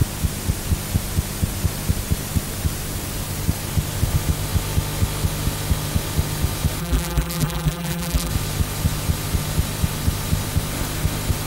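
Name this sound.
hum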